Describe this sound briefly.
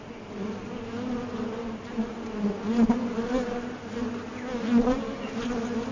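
Many honey bees buzzing at a hive entrance as they take off and land: a steady, wavering drone that swells louder several times.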